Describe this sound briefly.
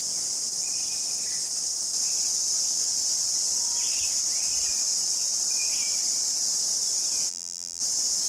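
Steady high-pitched chorus of crickets trilling without a break.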